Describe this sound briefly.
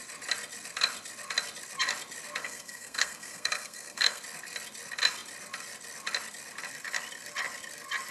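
Hand-cranked piston ring gap filer being turned.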